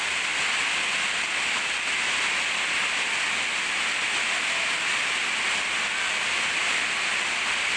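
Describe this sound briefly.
Heavy rain falling steadily as a dense, even hiss, heard from under a corrugated metal shed roof.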